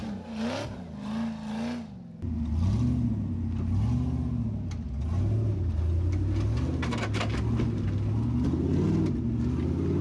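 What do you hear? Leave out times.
Ultra4 off-road racing buggies' engines revving up and down under load on muddy climbs, in several separate shots joined by sudden cuts.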